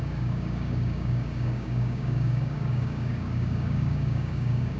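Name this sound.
motor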